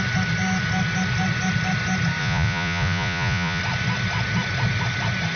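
Desktop FDM 3D printer printing: its stepper motors sound out short repeated pitched tones as the print head moves back and forth, about three to four a second through the middle, over a steady hum and a high steady tone.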